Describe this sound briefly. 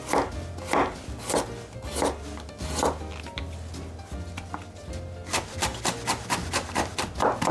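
Chef's knife cutting a carrot on a wooden cutting board, the blade knocking the board with each stroke.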